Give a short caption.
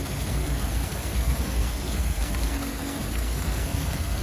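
Heavy rain hissing down steadily on a street and wet road, with low uneven rumbling underneath.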